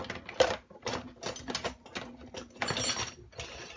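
Metal silverware clinking and clattering against itself and the sink as it is hand-washed, in quick irregular knocks.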